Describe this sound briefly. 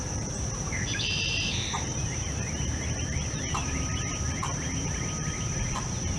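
Wetland ambience.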